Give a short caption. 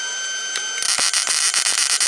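MIG welder running a weld on a steel reinforcement plate of a BMW E36 front subframe.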